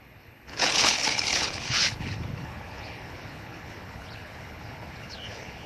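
A burst of rustling and scuffing noise about half a second in, lasting about a second and a half, then a quiet steady outdoor background with a few faint short chirps.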